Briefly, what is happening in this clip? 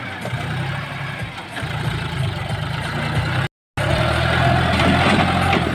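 John Deere 5036 tractor's three-cylinder diesel engine running under load, its speed rising and falling as the front loader digs sand and lifts it. The sound drops out completely for a moment late on.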